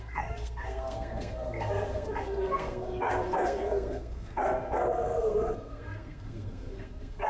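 Dogs in a shelter kennel barking and yelping repeatedly, with whining, sliding calls between the barks, over a steady low hum.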